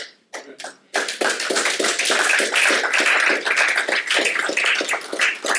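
Audience applauding: a few scattered claps, then many people clapping together for several seconds, thinning out near the end.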